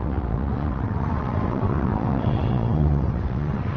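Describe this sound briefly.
Road traffic: cars driving past on a city street, a steady rumble of engines and tyres.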